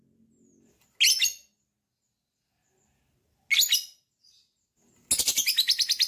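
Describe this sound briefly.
Lovebird giving its 'ngekek'.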